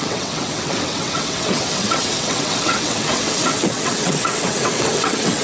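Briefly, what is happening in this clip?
Steam locomotive hauling passenger coaches approaches and passes with a steadily rising steam hiss.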